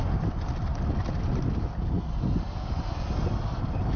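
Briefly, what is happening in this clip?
Sur Ron X electric dirt bike riding fast along a dirt trail: wind buffeting the helmet-camera microphone with a heavy rumble, mixed with uneven knocks and rattles as the bike runs over the bumps.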